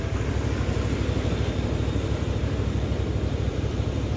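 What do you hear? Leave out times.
Takeuchi TL140 compact track loader's diesel engine running steadily as the machine drives and dumps a bucket of wood chips.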